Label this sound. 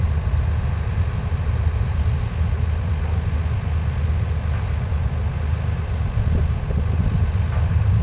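excavator engine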